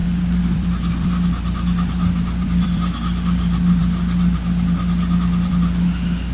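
Paintbrush scratching and dabbing on cloth stretched in an embroidery hoop: a quick run of faint, short, scratchy strokes over a steady low hum.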